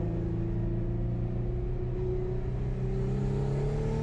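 Twin-turbocharged VQ35DE 3.5-litre V6 of an Infiniti G35 coupe with a Motordyne exhaust, heard from inside the cabin, pulling steadily under acceleration with its pitch rising slowly through the gear. At the very end the steady note breaks off.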